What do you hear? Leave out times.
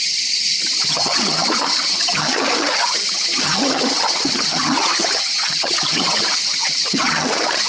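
Kayak paddle strokes dipping and splashing.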